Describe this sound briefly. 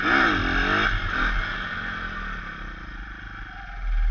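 Pit bike's 160cc YX single-cylinder four-stroke engine running under way, revving up and down several times as it rides over rough grass and dirt, with heavy rumbling surges in the low end.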